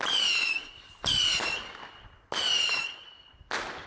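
Whistling fireworks going off: four sudden shots about a second and a quarter apart. The first three each carry a high whistle that dips slightly in pitch before fading.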